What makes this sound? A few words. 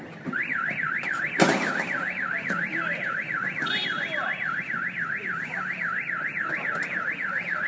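car alarm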